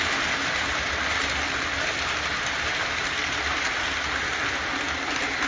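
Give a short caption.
Lionel O-27 Alco diesel model train running on tubular three-rail track.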